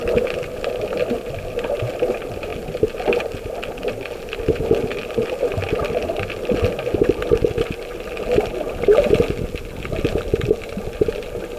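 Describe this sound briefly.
Muffled underwater churning and gurgling of water around a submerged camera.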